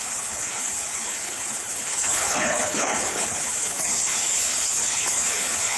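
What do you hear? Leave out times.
Fiber laser tube cutter working on thin stainless steel round tube.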